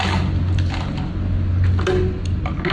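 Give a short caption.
Scattered knocks and clacks of gear being handled.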